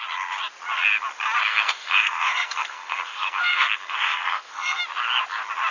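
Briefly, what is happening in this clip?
A flock of flamingos calling: many goose-like honks overlapping in a continuous din.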